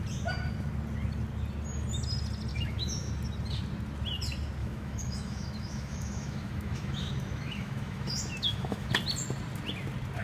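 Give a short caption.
A dog barking now and then and short, high bird chirps scattered throughout, over a steady low rumble.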